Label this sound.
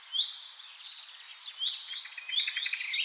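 songbird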